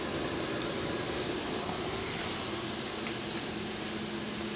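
Steady hiss with a faint low hum underneath, unchanging throughout: machine-shop background noise.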